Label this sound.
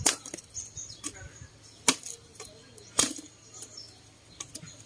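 rooster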